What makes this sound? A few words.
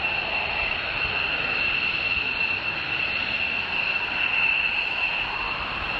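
jet engine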